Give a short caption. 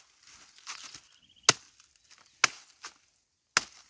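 A blade chopping a felled banana plant's trunk into pieces.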